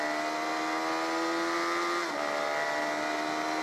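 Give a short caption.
Yamaha FZ600's inline-four engine at race pace, heard from an onboard camera: the revs fall away and climb again through the corners.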